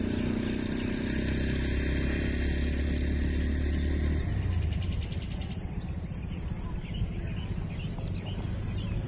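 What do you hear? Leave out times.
Birds chirping over a steady high insect drone.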